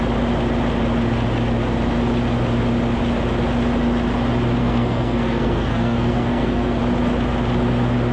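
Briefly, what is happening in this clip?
Cub Cadet 2554 garden tractor's engine running steadily while mowing, with its mower deck noise.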